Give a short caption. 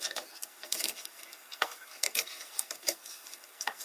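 Fillet knife cutting into a European whitefish on a cutting board, with irregular crisp clicks and scrapes.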